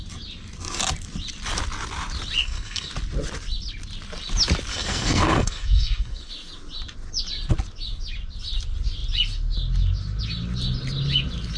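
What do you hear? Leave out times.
Rustling and handling of squash leaves and vines as a kamokamo is picked.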